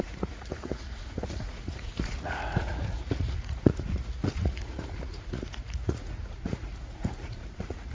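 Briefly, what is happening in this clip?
Footsteps on a dirt forest trail: an irregular run of soft steps over a low, steady rumble.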